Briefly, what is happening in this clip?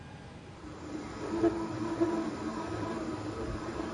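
A 3D printer running: its motors whine in shifting pitches as the print head moves, with scattered clicks.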